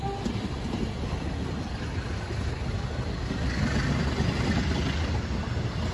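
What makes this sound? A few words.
train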